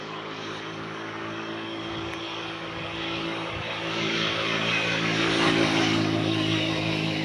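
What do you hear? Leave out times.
An engine running steadily at an unchanging pitch.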